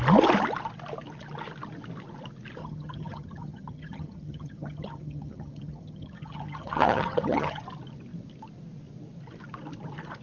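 Watery gulp and rush of an arapaima sucking in its prey, loudest right at the start with a sweep falling in pitch. Another watery surge comes about six and a half seconds in, over a steady low underwater hum.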